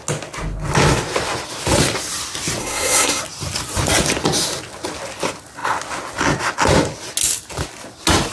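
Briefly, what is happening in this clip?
Cardboard box being cut open with scissors: blades snipping and scraping along the taped flaps, cardboard tearing and rustling as the flaps are pulled back, with scattered sharp knocks and clicks.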